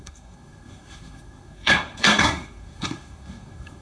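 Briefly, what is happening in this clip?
Spoon and small ceramic bowl handled while paste is scooped onto raw chicken: a few soft taps.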